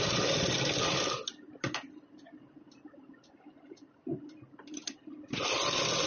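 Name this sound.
sewing machine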